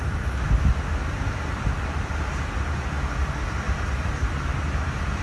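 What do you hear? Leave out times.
Wind rumbling and buffeting on the microphone in the open air, low and uneven.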